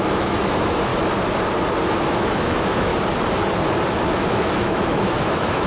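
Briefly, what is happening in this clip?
Steady rush of wind on the microphone with tyre rumble from a bicycle coasting fast down an asphalt road.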